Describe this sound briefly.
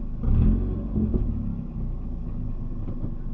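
APR Stage 2+ tuned VW Golf R Mk6's turbocharged 2.0-litre four-cylinder, heard from inside the cabin.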